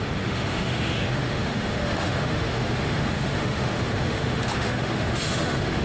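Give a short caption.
Steady hum of busy street background noise with a low engine-like drone. Over it come several scattered sharp clicks of steel tongs striking a metal serving tray as the cook handles grilled whole chickens.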